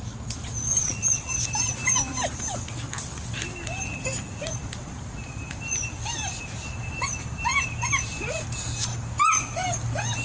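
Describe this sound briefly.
A dog yipping and whining in short, high cries that rise and fall.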